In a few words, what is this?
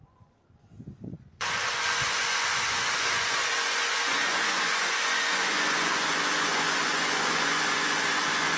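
electric drill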